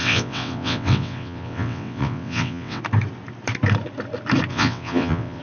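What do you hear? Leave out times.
Irregular small clicks and taps of a kitchen knife cutting into and gutting a fish on a wooden block.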